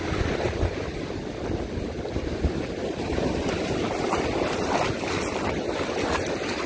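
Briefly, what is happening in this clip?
Ocean surf breaking and washing up the beach in a steady rush, with wind rumbling on the microphone.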